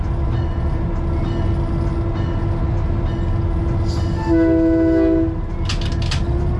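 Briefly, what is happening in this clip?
EMD F7 locomotive's air horn sounding over the steady rumble of its 567 prime mover, heard from inside the cab.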